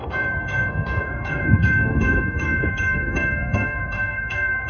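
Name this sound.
train horn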